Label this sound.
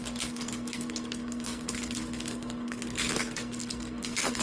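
foil wrapper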